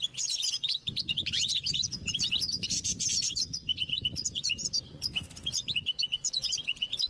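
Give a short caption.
European goldfinch singing: a fast, unbroken stream of high twittering chirps and trills.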